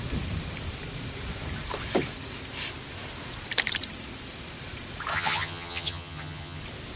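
Canoe being paddled on calm water: a few short, soft splashes and drips from the paddle, about two seconds apart, faint over a low steady background.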